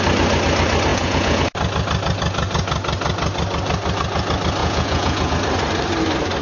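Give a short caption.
Wheeled tractor's engine running with a steady low beat; it dips briefly.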